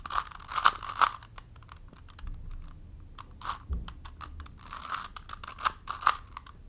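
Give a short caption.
Plastic 3x3 Rubik's cube being turned by hand.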